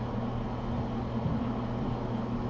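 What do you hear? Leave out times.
Steady low hum and hiss of room background noise.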